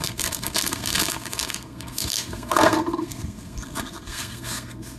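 Clear plastic packaging crinkling and rustling as it is pulled open and off by hand, in a run of crackles with the sharpest about three seconds in. The rustling then dies down to soft handling noise.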